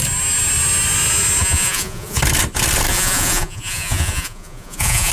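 Impact gun running in bursts, spinning out the T50 Torx bolts of the underbody steel plate; the first burst lasts about two seconds, a shorter one follows, and it starts up again near the end.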